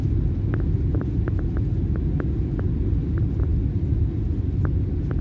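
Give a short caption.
Steady low cabin rumble of a Boeing 737 MAX 9 on approach with the flaps extended: engine and airflow noise heard from a window seat over the wing. A few light clicks sound over it.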